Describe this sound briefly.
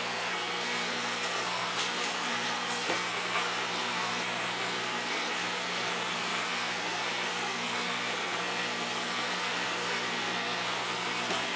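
Aquarium wet/dry filter system running: a steady electric pump hum under a constant hiss of high-flow water.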